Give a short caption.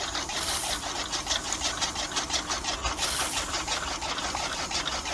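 Small electric motor driving a miniature model grain machine for paddy rice, with a rapid, steady mechanical rattle.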